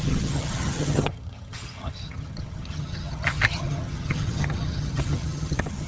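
Wind buffeting a handheld camera's microphone outdoors as a heavy, uneven low rumble. It drops off suddenly about half a second in, then slowly builds again, with faint voices of people chatting in the background.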